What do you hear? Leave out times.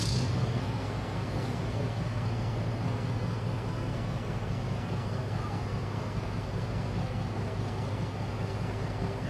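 Fire apparatus diesel engine running with a steady low rumble.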